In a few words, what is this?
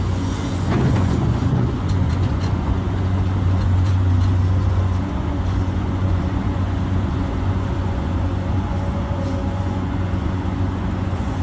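RC excavator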